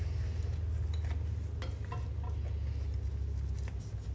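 A chapati torn into pieces by hand, with a few light clicks, over a steady low hum.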